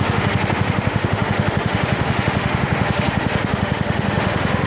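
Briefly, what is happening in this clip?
Boeing CH-47 Chinook tandem-rotor helicopter flying overhead, its rotor blades beating in a rapid, even pulse.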